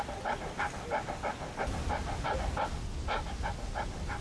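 A dog panting hard, quick breaths about three a second, with a low rumble underneath from about two seconds in.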